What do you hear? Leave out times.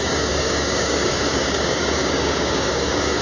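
Beckett oil burner's motor and blower fan running steadily just after its primary control was reset, an even rushing hum with no change in level. The burner is in its safety timing period: with no flame seen by the cad cell, the primary control will time out and lock it off.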